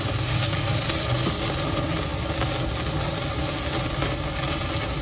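Ribeye steaks, fresh from the sous vide, sizzling steadily as they are seared over open flames on a very hot grill.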